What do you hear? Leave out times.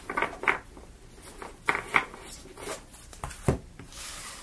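A deck of cards being shuffled by hand: a run of short card snaps and slides.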